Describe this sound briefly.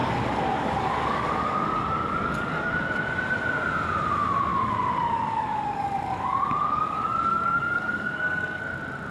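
A siren wailing slowly.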